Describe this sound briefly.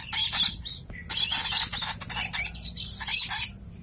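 Month-old lovebird chicks giving harsh, raspy begging calls in a rapid string of short bursts, the sound of chicks asking to be fed.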